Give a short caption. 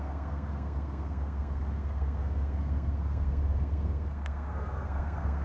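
Firefighting aircraft flying low overhead, over a steady low rumble.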